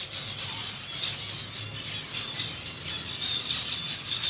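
A colony of small aviary finches calling together: a continuous chatter of many short, high, overlapping chirps.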